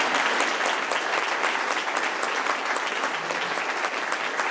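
Audience applauding: many people clapping steadily, easing off a little toward the end.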